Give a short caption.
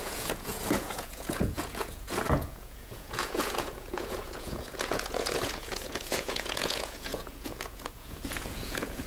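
Sheets of washi printing paper being handled and turned over one by one from a stack, rustling and crinkling, with a few sharper paper snaps and taps.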